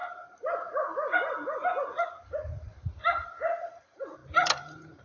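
A dog whining and yipping: a run of short, pitched cries that rise and fall about five times a second, with a sharp click a little before the end.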